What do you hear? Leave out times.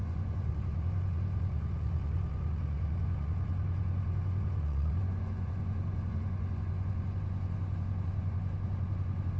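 Case 580 Super K backhoe's diesel engine idling steadily with a deep, even hum.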